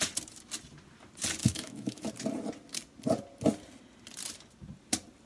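Aluminium foil crinkling, with a few light taps and scrapes, as a fork is worked in flour-and-paprika paint on a foil palette.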